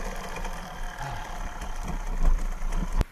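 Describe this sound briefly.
1999 Kawasaki KDX220R's two-stroke single-cylinder engine running steadily, muffled by the camera's waterproof case.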